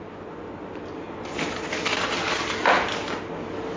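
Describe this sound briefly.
Paper butter wrapper crinkling and rustling while a knife cuts a piece off the block, with a few sharp taps.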